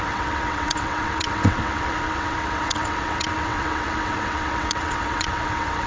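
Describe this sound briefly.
Computer mouse clicks.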